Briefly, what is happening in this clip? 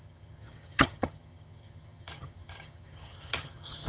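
Handling noise from the phone that is filming.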